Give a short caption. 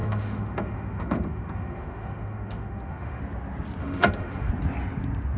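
Car keys jangling and clicking as the ignition key is worked out of the steering column with the four-speed shifter in reverse, as this Ford requires.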